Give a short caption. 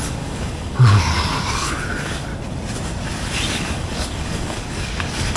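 Strong mountain wind gusting steadily.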